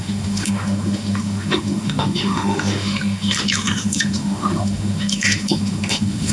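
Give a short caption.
Two people chewing soft cheese-topped bread.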